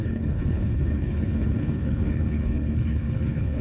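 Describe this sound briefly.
Boeing 737's jet engines at takeoff thrust, heard from inside the cabin: a steady, loud roar with a deep rumble and steady whining tones over it, through the takeoff roll and into the climb after liftoff.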